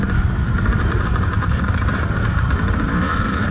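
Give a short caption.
Kawasaki KDX 220 two-stroke single-cylinder dirt bike engine running continuously, its revs rising and falling with the throttle while riding a rough trail, heard close from a camera on the bike, with heavy low rumble from wind and the ride.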